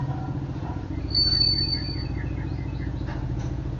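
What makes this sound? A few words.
vehicle engine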